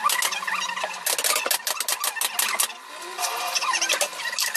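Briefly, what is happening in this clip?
Pneumatic upholstery staple gun firing staples through fabric into a furniture frame.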